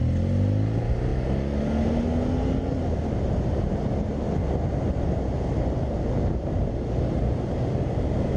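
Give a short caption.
BMW R1200GS boxer-twin engine pulling away.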